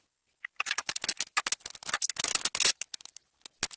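Small metal parts handled on a wooden workbench: a dense run of light clicks and rattles for about two seconds, then a couple of single clicks near the end.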